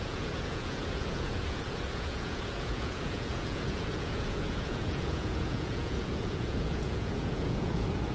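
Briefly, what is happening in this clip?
Steady heavy rain with rumbling thunder.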